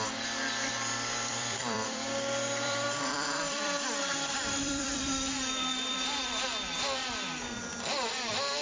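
Radio-controlled Donzi model speedboat's motor whining at speed, its pitch rising and falling again and again as the throttle is worked.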